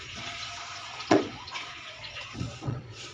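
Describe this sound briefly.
Wooden spatula scraping and clacking against a non-stick wok as fried okra is scooped out into a bowl: irregular knocks and clinks.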